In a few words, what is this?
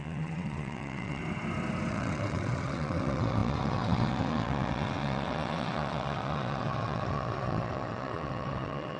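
vehicle engine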